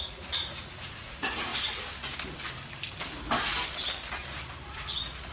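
Crabs frying in a steel wok over a charcoal fire: a steady sizzle and crackle, with a few sharp clicks.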